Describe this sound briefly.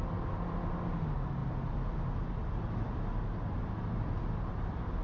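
Seat Ateca's 1.5 EcoTSI four-cylinder petrol engine under full-throttle acceleration, heard from inside the cabin. The revs climb and drop back at four upshifts of the seven-speed automatic, each gear held longer than the last, over steady tyre and road noise.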